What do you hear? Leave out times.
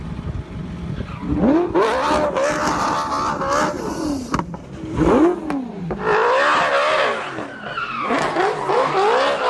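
A custom Cobra-style roadster's engine revving up and down at a low pitch.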